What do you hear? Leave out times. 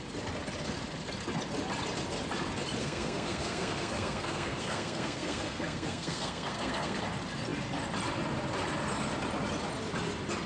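Passenger coaches rolling past, their wheels clattering over the rail joints in a steady clickety-clack.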